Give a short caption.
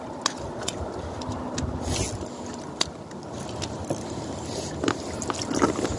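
Scattered clicks and scrapes of a spinning reel and line being worked as a fish is hooked and reeled up through an ice-fishing hole.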